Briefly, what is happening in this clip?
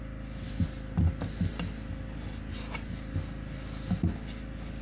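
Steady low hum of room tone with a faint constant tone.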